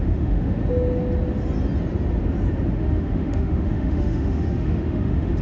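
Steady cabin noise of an Airbus A320neo descending on approach, heard from inside the cabin: its Pratt & Whitney PW1100G geared turbofans and the airflow make a constant low rumble. A brief single chime-like tone sounds a little over half a second in.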